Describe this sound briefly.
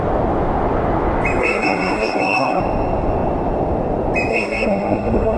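Steady wind rushing over a mountainside.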